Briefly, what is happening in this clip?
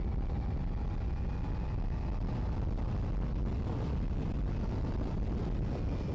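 Heavy wind buffeting on the microphone of a motorcycle at highway speed, with the Kawasaki Ninja 300's parallel-twin engine running underneath as a faint steady whine.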